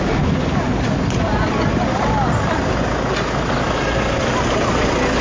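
Several people's voices over a steady low rumble, with a few short knocks.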